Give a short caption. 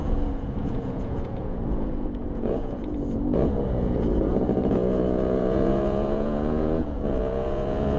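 Yamaha RXZ's single-cylinder two-stroke engine being ridden, its pitch climbing and dropping back several times as the throttle is opened and closed through the gears, with wind rumble on the microphone.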